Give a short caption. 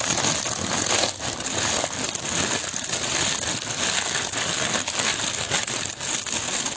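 Potato chips being crushed by hand inside their opened foil-lined Lay's packet: continuous crinkling of the bag with dense crunching and crackling of the breaking chips.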